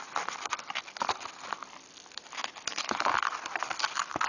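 Scratch-off lottery ticket being scratched off by hand: a run of dry scraping and crackling clicks, sparse at first and getting busier and louder about three seconds in.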